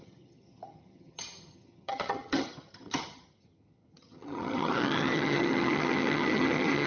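Plastic lid and feed tube of a food processor clicked into place, then its motor starts about four seconds in and runs steadily with a high whine, grinding a raw sardine, herb and spice mixture.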